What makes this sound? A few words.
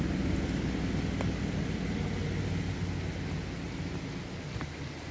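car engine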